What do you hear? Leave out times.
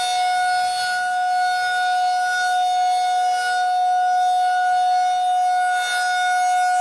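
Federal Signal 2001-SRNDC rotating tornado siren sounding a steady, held tone during a test, swelling and fading as the horn turns.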